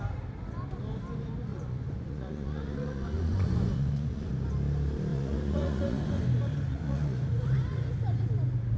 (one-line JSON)
{"title": "Cl. 4 Sur, Bogotá, Colombia - park at 3pm", "date": "2021-05-27 15:30:00", "description": "Children and adolescents playing soccer while vehicles circulate in the surroundings", "latitude": "4.59", "longitude": "-74.09", "altitude": "2577", "timezone": "America/Bogota"}